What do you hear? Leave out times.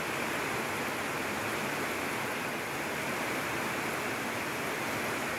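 Heavy typhoon rain pouring down in a steady, even rush that does not let up.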